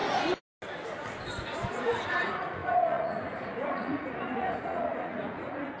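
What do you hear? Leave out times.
Basketballs dribbling on a hardwood gym floor during a game, with sharp bounces echoing in a large hall over a crowd's voices.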